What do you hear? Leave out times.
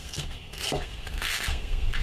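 Beef ribs being rubbed by hand in water with baking soda.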